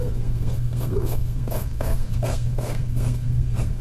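Pencil drawing on paper: a run of short scratchy strokes, several a second, over a steady low hum.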